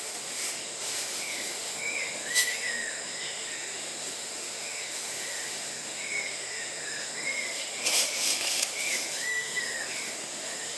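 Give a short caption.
Tropical forest ambience: a steady high-pitched insect drone, with short chirping calls repeating in clusters throughout and a few sharp clicks.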